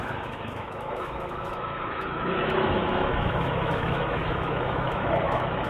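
Motorcycle engine running steadily while riding, mixed with road and wind noise picked up by an action camera; it gets a little louder about two seconds in.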